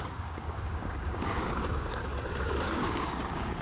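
Tent fabric rustling and crinkling as a nylon tent is unrolled and shaken out by hand on concrete, with a steady low rumble underneath.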